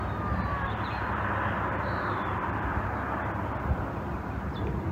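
Steady wind rushing, with a faint thin whistle falling slowly near the start and a short high chirp about two seconds in, from a small bird.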